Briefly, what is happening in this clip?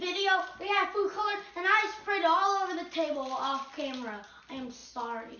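A young girl's high-pitched voice, long and drawn out without clear words.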